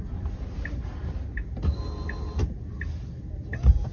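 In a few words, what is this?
turn signal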